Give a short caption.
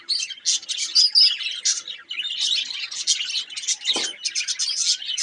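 Songbirds chirping and twittering without pause, many quick overlapping calls.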